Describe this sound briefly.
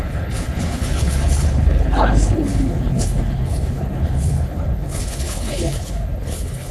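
Grass seed thrown by hand onto damp bare soil, a faint patter with each throw, over a steady low background rumble.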